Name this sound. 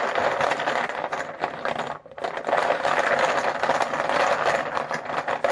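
poker chips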